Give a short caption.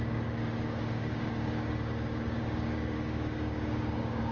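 Cessna 180's six-cylinder piston engine and propeller droning steadily in flight, heard inside the cabin with wind hiss.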